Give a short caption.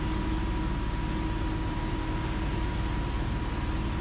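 Sea Ray Sundancer 370 motor yacht's engines running steadily underway.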